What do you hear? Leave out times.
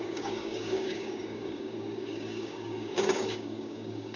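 BMX bikes landing and rolling on skatepark ramps: several sharp clattering knocks and scrapes.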